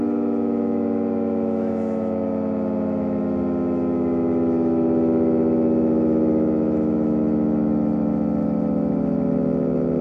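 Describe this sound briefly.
Federal Signal 3T22A three-tone warning siren sounding its chord, the pitch falling slowly and steadily throughout as the rotor winds down.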